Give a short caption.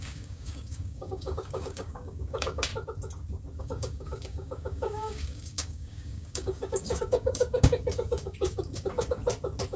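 Hens clucking in quick runs of pulsed notes.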